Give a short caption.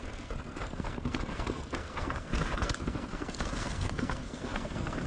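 Mountain bike rolling over a rough dirt and rock trail: tyres on dirt, with the chain and frame rattling and wind rumbling on the camera microphone.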